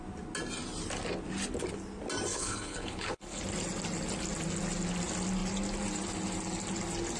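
A metal spatula knocks twice against a karahi as chicken pieces are stirred. After a short break, the chicken simmers and bubbles steadily in its juices in the pan.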